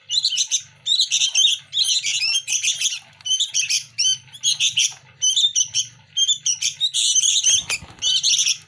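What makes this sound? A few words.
bulbul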